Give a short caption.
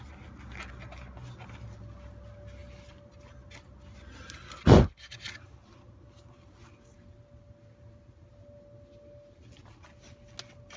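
Microfiber cloth rubbing and wiping over the plastic top of a car engine, with scattered small clicks and scrapes.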